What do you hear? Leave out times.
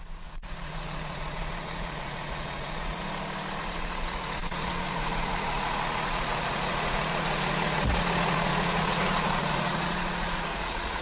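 Steady low engine hum, as of a vehicle idling.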